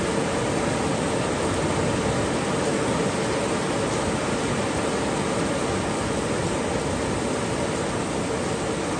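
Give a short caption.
Heavy sudden downpour: a steady, dense hiss of rain.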